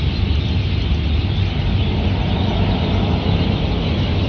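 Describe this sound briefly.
Steady low rumbling background noise.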